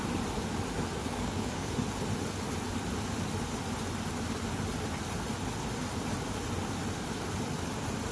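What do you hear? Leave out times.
Steady rush of small waterfalls spilling into a shallow rocky pool: an even, unbroken noise.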